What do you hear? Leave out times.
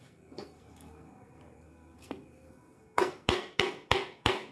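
A piston being tapped down through a piston ring compressor into the cylinder bore of a Mitsubishi 4D56 diesel block, struck through a wooden hammer handle.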